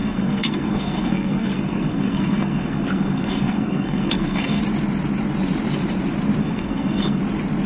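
Someone eating chocolate cereal in milk by the spoonful: scattered small clicks and chewing mouth sounds, the sharpest about half a second in, over a steady low hum.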